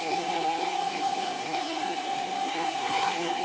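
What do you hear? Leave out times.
Electric vehicle winch motor whining steadily under load as it reels in its cable, hauling a four-wheel drive up a slope.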